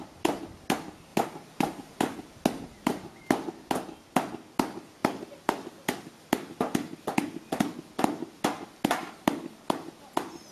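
A rattan carpet beater and a wooden stick beating a soaped sheepskin fleece on a table: a steady run of sharp slaps, about two to three a second, some of them doubled. The beating works the wool into felt.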